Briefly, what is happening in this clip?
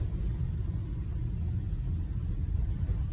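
Steady low rumble of a U-Haul cargo van being driven, road and engine noise heard inside the cab.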